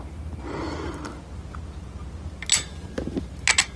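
Small clicks of a stainless-steel watch caseback being fitted by hand onto the case of a Wenger Field watch: one sharp click about two-thirds of the way through, then a few lighter clicks near the end.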